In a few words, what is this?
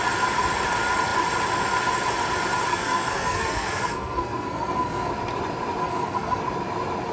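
lathe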